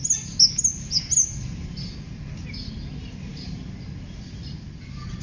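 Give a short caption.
Small birds chirping in scattered groups.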